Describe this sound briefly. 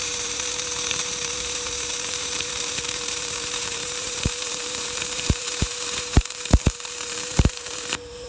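Electric arc welding on steel channel: a few short arc strikes.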